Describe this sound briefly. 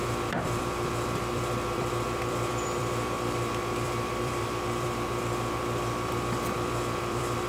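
Steady machine hum in the background, with a few metallic clicks from a hand rivnut tool setting a threaded insert into the jon boat's aluminum rib.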